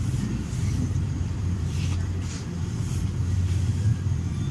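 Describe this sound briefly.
Steady low hum and rumble inside an MBTA commuter rail coach.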